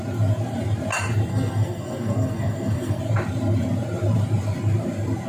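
A wok tipped over a china plate while stir-fried choy sum is scraped out with a spatula: two light clinks against the plate, about one and three and a half seconds in, over a steady low hum.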